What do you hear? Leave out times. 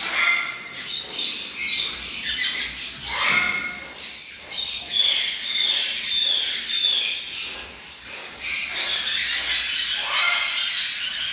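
Many caged sun conures calling at once: a dense chorus of high chirps.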